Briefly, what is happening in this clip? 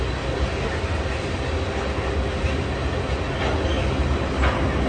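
Freight train tank cars rolling past close by.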